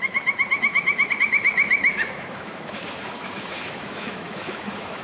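An animal's rapid trilled call: about twenty evenly spaced pitched notes over two seconds, growing louder and then stopping abruptly, followed by faint outdoor ambience.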